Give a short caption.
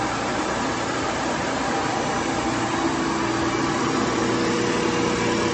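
Vertical milling machine running, its rotating cutter taking a steady cut across a wooden block and throwing off shavings: a continuous, even machining noise with a faint steady hum.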